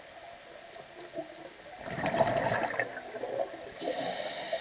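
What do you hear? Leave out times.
Scuba diver breathing underwater through a regulator.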